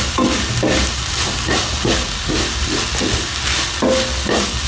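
Vegetable stir-fry sizzling in a pan while a utensil stirs it, knocking and scraping against the pan every half second or so.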